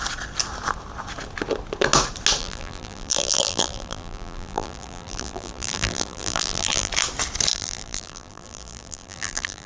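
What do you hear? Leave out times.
Crinkly plastic wrapping of a toy surprise egg being handled and crumpled by hand, in irregular crackling rustles with a few sharp clicks.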